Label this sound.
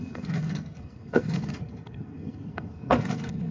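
ATV engine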